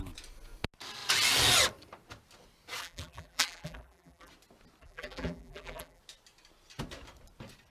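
Steel metal-tile ridge pieces being handled and shifted on the roof: scattered knocks and clatters, with one loud, short scrape about a second in.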